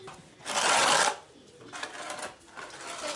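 Long-handled twig broom scraping wet cow dung across a concrete cattle-shed floor. There are a few noisy strokes, the strongest just over half a second in and weaker ones later.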